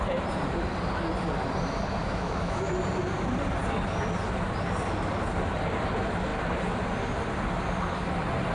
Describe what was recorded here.
Voices, water, a sneeze, a bell - the inner city of Aarau